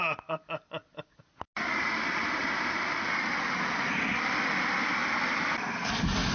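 A man laughing in short bursts, then, after an abrupt cut, a steady even hiss with a low thump about six seconds in.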